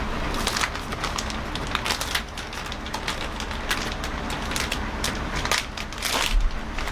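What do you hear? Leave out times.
An instant-noodle packet being opened and its wrapping and sachets handled.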